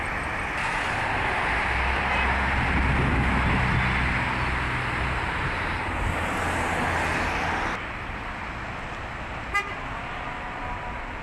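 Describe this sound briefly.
Road traffic: a steady wash of car and road noise.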